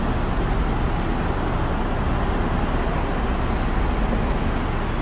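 Steady road traffic noise: an even hiss and rumble of passing vehicles, with no distinct events.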